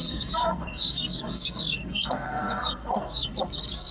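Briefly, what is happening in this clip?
A brood of ten-day-old Aseel chicks peeping constantly, many high falling cheeps overlapping, while the hen gives lower clucks now and then. A few sharp taps stand out among them.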